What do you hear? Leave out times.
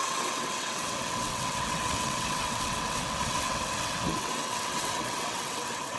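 Xcalibur RC model jet's turbine running on the ground at a low setting: a steady whine over a rushing hiss.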